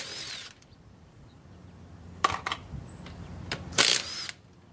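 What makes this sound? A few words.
impact wrench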